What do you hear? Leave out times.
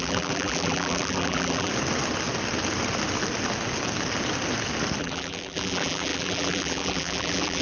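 Steady rain falling, an even hiss of drops.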